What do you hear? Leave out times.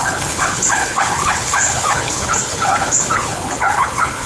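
A flock of birds calling: many short calls overlapping in a dense, irregular chatter that thins out now and then. A faint high ticking runs behind it.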